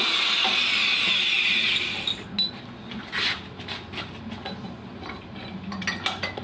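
A holesaw on a tube notcher cutting through 1.5-inch metal tubing with a loud, high, steady screech that stops about one and a half seconds in. A few scattered clinks and knocks follow.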